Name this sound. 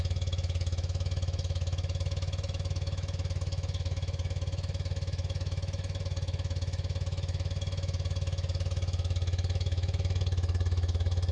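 motorcycle engine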